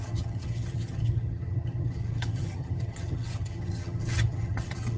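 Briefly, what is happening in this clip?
1992 SkyBox trading cards handled and flipped through one by one, with scattered soft clicks and slides of card edges against each other.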